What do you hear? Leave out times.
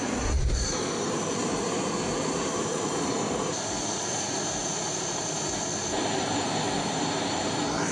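Butane torch burning: a steady rushing hiss of the gas flame.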